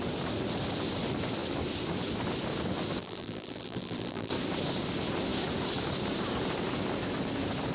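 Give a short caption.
Motorboat running at speed on a river: a steady engine drone mixed with the rush of spray and wake water and wind buffeting the microphone.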